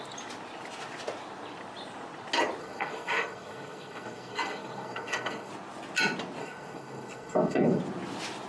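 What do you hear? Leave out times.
Scattered clicks, knocks and clanks of metal parts and hand tools being handled while a battery and its cables are fitted under the floor of a Ford Model A.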